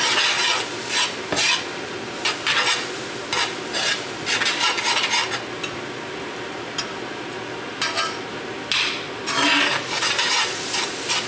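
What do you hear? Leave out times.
Diced mushrooms and flour frying in a pan, a steady sizzle with many quick, irregular scraping strokes of a spatula stirring them around. The flour is cooking into a roux for mushroom gravy.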